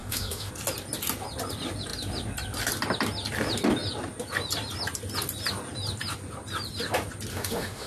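Small birds chirping in quick, repeated high notes, over scattered light clicks of chopsticks and bowls; one sharp knock about three and a half seconds in is the loudest sound.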